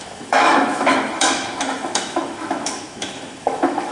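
A spoon knocking and scraping against a stainless steel saucepan while mashed potato and cream are stirred. There is a sharp knock about half a second in, then lighter irregular clicks.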